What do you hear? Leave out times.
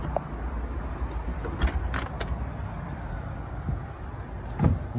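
A front door being opened.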